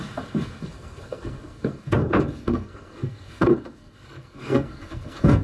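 Wood knocking and rubbing as a wooden drawer and a board are handled and fitted together: several separate sharp knocks, the loudest about three and a half seconds in and another near the end.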